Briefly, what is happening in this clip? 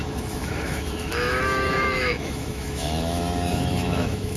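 Cattle mooing.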